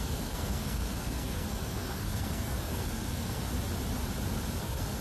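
Steady low rumble of city traffic: an even outdoor noise with no distinct events standing out.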